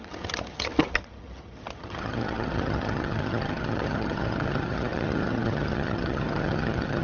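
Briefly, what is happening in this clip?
Scattered sharp knocks and scrapes as dirt and rotten wood are pulled away by hand from a half-buried wooden railway sleeper.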